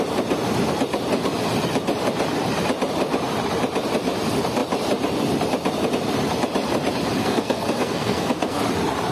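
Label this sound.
train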